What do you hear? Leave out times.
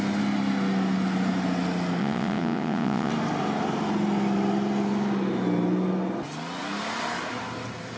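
Off-road 4x4 SUV engines revving under load through deep mud, the engine note rising and falling with the throttle.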